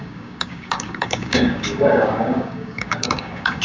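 Computer keyboard keys being tapped: a faint, irregular run of about a dozen quick keystrokes.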